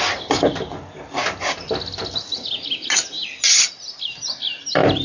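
Knife slicing raw pike fillet on a plastic cutting board, with a fork: scattered short knocks, clicks and clinks of the metal against the board, the loudest a short sharp scrape about three and a half seconds in. A small bird chirps in the background from about two seconds in.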